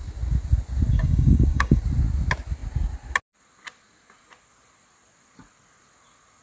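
Wind buffeting the microphone in an irregular low rumble, with a few sharp clicks, cutting off abruptly about three and a half seconds in. What remains is a faint steady hiss with occasional soft ticks.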